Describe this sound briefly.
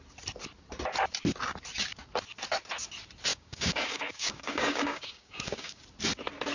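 Fingers rubbing and scraping over plaster moulding and the wall, smoothing plaster adhesive into a joint. The strokes are short, scratchy and irregular, and come in clusters.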